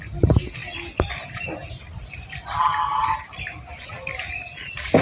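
Small birds chirping faintly, broken by a few sharp taps or knocks.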